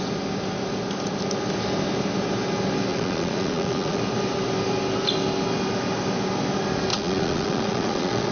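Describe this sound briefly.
Steady hum of running shop machinery, with a few even tones in it, and a couple of faint clicks.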